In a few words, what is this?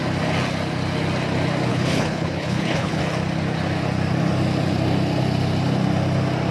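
grass chopper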